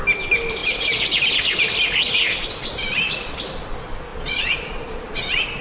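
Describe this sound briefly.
Birds chirping and singing with high trills and steady whistled notes.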